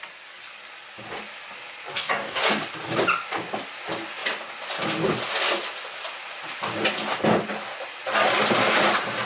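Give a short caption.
Chicken pieces and onion sizzling as they fry in a frying pan.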